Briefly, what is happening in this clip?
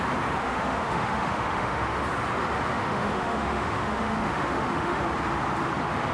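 Steady, unchanging roar of distant engines: the continuous background noise of a busy airport.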